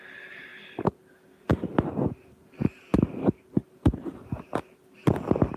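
A run of irregular sharp clicks and knocks, some in quick clusters, with a faint breathy hiss between them.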